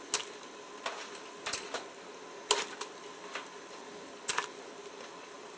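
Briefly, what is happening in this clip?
Live crawfish dropped one at a time into a stainless steel pot of boiling water, making irregular clicks and small plops.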